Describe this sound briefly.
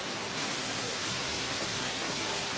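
Steady, even hiss with no distinct sounds in it: the recording's noise floor.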